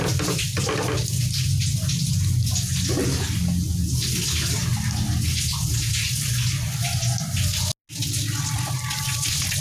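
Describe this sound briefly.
Potato doughnuts deep-frying in hot oil in a wok: a steady sizzle full of small crackles and pops, over a low steady hum.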